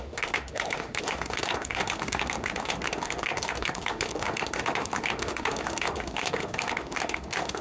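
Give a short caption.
A small group of people clapping their hands in applause: a quick, uneven run of distinct claps that keeps going.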